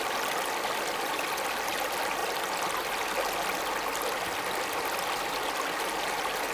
Saint-Marc-sur-Seine, France - Seine river
Seine river was a stream, now it's a proud small river, cheerful in the pasture. We followed all the Seine river (777,6 km), we stoped to walk here and began to swim exactly in this place, this small village of the endearing Burgundy area.
30 July 2017